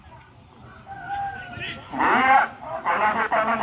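A rooster crowing, a thin held call lasting about a second, in a lull in the loudspeaker commentary. A man's voice over the loudspeaker follows in the second half.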